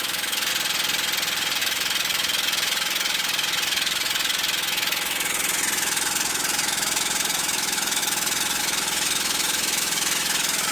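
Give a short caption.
Pneumatic crawler drill (MINDRILL CD100) running at work, a loud, steady mix of machine noise and air-driven hammering.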